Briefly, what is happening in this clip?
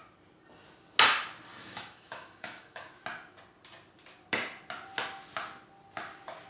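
A utensil clinking and knocking against a mixing bowl while ricotta filling is stirred.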